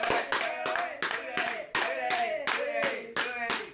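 Hands clapping in a quick, steady rhythm, about four claps a second.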